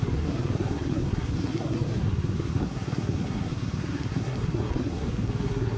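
Motorcycle engine running steadily while riding: an even, low pulsing throb that holds level throughout.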